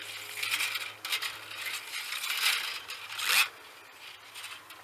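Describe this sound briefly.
Drain-snake cable, its tip ground to a rounded point, scraping as it is worked back and forth through a radiator core tube to clear oily sludge from the clogged core.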